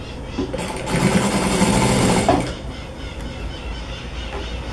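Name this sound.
sewing machine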